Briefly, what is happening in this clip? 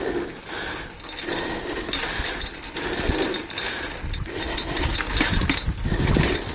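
Wheels and frame of a wheeled dog-sled rig rattling over a gravel trail as a dog pulls it along.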